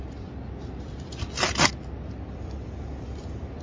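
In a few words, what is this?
drain fabric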